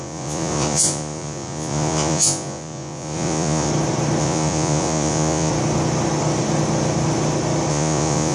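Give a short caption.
Steady electric hum of a horizontal boring machine standing idle.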